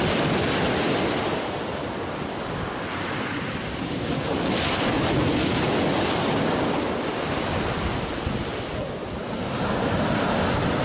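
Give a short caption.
Sea surf breaking on a shingle beach.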